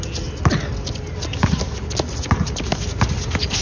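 Basketball bouncing on a hard court: four sharp thuds about a second apart, with voices in the background.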